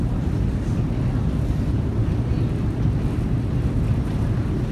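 Long metro escalator running with a steady low rumble.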